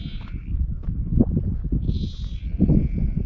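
Wind buffeting the microphone, a steady low rumble. Over it come two short, high, quavering animal calls, one at the start and one about two seconds later.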